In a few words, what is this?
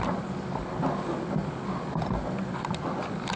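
clicks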